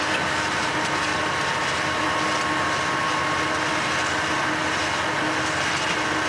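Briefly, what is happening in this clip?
Diesel-electric freight locomotives running steadily under power, heard from a vehicle keeping pace alongside, with road and wind noise mixed in.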